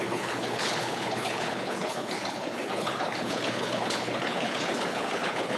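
Overhead garage door opener running and a sectional garage door rattling up its tracks as it opens, with one sharp clack about half a second in. The door has a broken spring and is being pushed up by hand, so the opener is carrying it with no spring to help.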